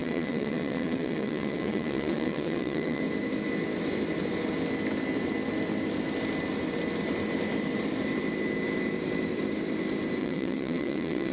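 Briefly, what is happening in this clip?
Boeing 767-300's turbofan engines at takeoff thrust, heard from inside the cabin through the takeoff roll and liftoff: a loud, steady rushing noise with a high whine held throughout.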